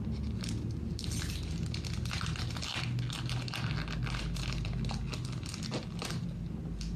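Pokémon booster pack's foil wrapper being torn open and crinkled by hand: a run of crackles and rustles, with one sharp crackle about halfway through.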